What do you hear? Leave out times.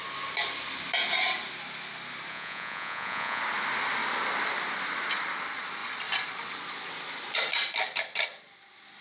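Aluminium cooking pot and its lid clanking as they are handled.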